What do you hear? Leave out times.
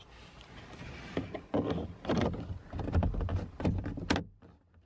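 Plastic clicking, rubbing and rattling as an electric window control switch and its plastic trim bezel are handled and pressed together, with a few sharp snaps.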